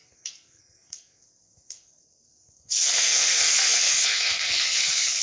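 Mustard seeds popping in hot oil in a kadai, a few sharp pops, then about three seconds in curry leaves hit the oil and it goes into a loud, steady sizzle.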